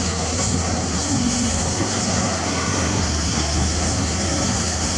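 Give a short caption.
Pindad Excava 200 excavator's six-cylinder Deutz diesel engine running steadily as the machine works, its low note shifting now and then with the load, under a steady high hiss.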